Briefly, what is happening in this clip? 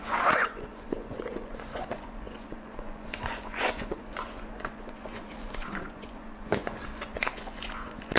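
Close-miked eating sounds: biting into and chewing a soft dessert taken from a plastic tube, with many wet smacks and clicks. A steady low hum runs underneath.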